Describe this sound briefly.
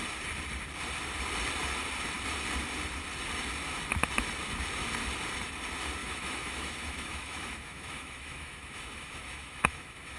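Wind rushing over a motorcycle-mounted camera with the bike's engine running underneath.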